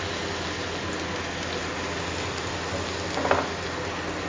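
Chopped garlic sizzling steadily in hot oil in a nonstick frying pan while it is stirred with a silicone spatula, with one brief louder sound about three and a half seconds in.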